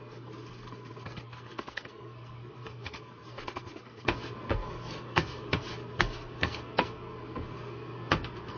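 Hand trowel spreading floor adhesive on a plywood subfloor: scraping with light ticks, then from about halfway in a run of sharp clicks and knocks as the trowel works. A steady low hum runs underneath.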